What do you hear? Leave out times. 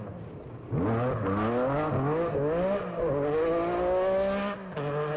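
MG Metro 6R4's naturally aspirated 3-litre V6 rally engine revving hard, its pitch climbing and dropping back again and again as it changes gear. It comes in three loud runs with quieter stretches between.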